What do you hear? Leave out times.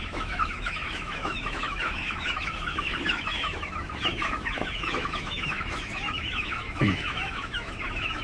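A flock of several hundred young broiler chickens in a shed, calling all together in a dense, steady chorus of peeps and clucks.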